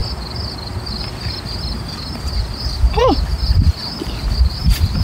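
Crickets chirping in a steady, evenly pulsing high trill. About three seconds in, a short falling voice cuts across it.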